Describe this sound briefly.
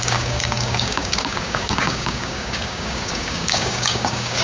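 Two-week-old puppies whimpering and whining.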